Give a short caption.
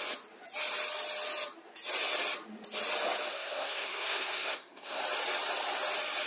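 High-pressure water from a jet-pump spray gun washing a split AC's indoor evaporator coil.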